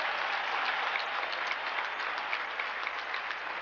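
Large stadium crowd applauding. The applause swells just as it begins, then holds steady, with single nearby claps standing out.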